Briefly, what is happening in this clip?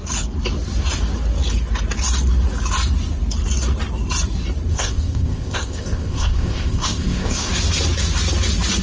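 Close-up chewing of French fries: soft crunching and moist mouth clicks, many short ticks scattered through, over a steady low rumble.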